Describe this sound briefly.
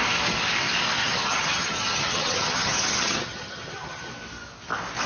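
A steel rule scraping as it slides through the wooden marking gauge's slot.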